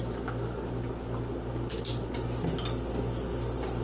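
Plastic wrappers of small chewy fruit candies being peeled open by hand, giving a few faint crinkles and crackles around two seconds in and a soft knock a little later, over a steady low hum.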